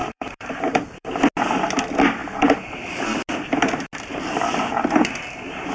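Sewer-scope push cable and reel being worked by hand as the camera is pulled back through the line: irregular clicks and knocks, the loudest a little over one and a half seconds in.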